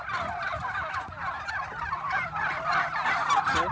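A large flock of white domestic turkeys calling all at once: many overlapping, wavering calls that merge into one continuous din.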